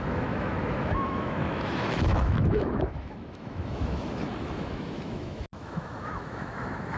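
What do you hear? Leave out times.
Ocean surf breaking close by, with foaming whitewater rushing and hissing around the camera.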